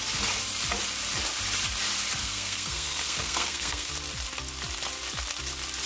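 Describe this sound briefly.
Soy-marinated pork bulgogi sizzling and frying hard in a nonstick pan over high heat while it is stirred with a wooden spatula; the marinade's liquid is cooking down so the meat can crisp.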